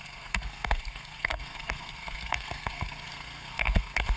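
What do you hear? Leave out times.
Off-road motorcycle engine running steadily.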